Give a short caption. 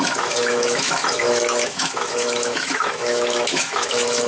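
Electrolux Premium Care LWI13 washing machine in its wash phase. Water and clothes slosh in the drum while the motor hums in short, even pulses, switching on and off in a quick regular rhythm as the wash action reverses.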